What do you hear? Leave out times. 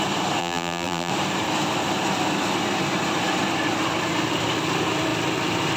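Belt-driven rice milling machine running steadily, a constant mechanical drone with a dense rushing noise over it, as it strips the chaff from the rice.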